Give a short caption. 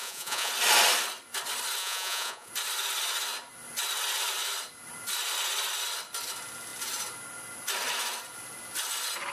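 Cutter of a Jamieson boring bar hollowing the inside of a spinning mesquite vessel on a wood lathe.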